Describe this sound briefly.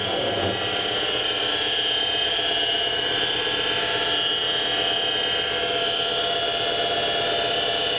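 7x16 mini lathe spindle running at speed with a steady whine while a narrow carbide grooving tool pecks its way through A2 tool steel in a parting cut.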